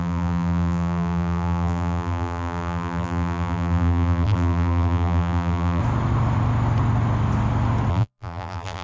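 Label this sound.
engine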